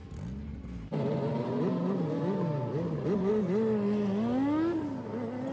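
Honda CRX drag car's engine. It runs low at first, then about a second in turns suddenly louder and is revved in quick blips, the pitch swinging up and down over and over and climbing once more near the end, as the car is held at the starting line.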